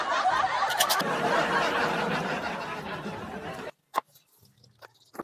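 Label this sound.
laughter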